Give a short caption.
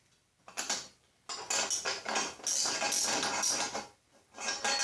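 Ratchet clicking and steel washers and plate clinking as a nut is backed off the threaded-rod bushing puller on a mower fender. It comes in irregular spurts with short pauses, and the nut is stiff to back off the worn rod.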